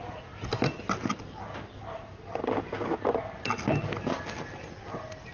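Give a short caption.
A few sharp clicks and knocks with soft rubbing between them: a stone being handled right up against the microphone.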